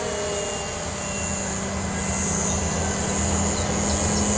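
Electric motor and propeller of an Addiction XL radio-controlled aerobatic plane droning in flight overhead, a steady tone that drifts slightly lower in pitch and grows louder as the plane comes closer.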